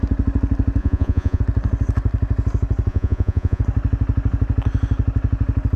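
Dual-sport motorcycle engine idling steadily, an even rapid thumping of about a dozen pulses a second.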